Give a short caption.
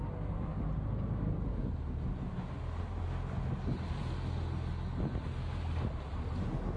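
Sportfishing boat's engine running steadily as a low rumble, with wind buffeting the microphone.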